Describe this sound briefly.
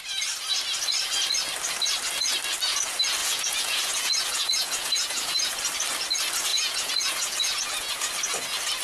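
A flock of zebra finches calling all together: a dense, constant chatter of short, high, overlapping chirps.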